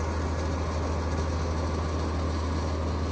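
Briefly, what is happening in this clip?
Fuel tanker truck's diesel engine idling steadily, a low even hum, while it refuels a helicopter.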